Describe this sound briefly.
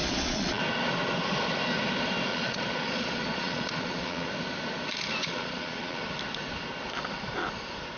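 ST44 (M62-type) diesel-electric locomotive's two-stroke V12 engine running as it approaches hauling a freight work train, together with the noise of wheels on the rails.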